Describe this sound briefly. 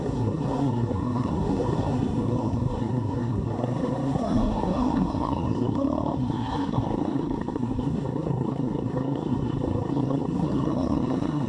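Pit bike engines running at low speed as a group rides slowly over dirt, the nearest bike's engine steady and loud.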